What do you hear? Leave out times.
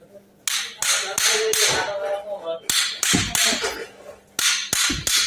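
Sharp metallic clicks and knocks from a Toyota Land Cruiser power steering gearbox being handled and turned over, metal clacking against metal and the floor.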